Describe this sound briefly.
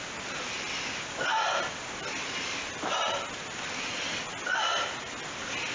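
A man breathing hard from exertion while doing step-ups.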